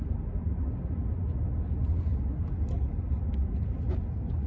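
Steady low rumble of a car heard from inside its cabin, with a few faint ticks over it.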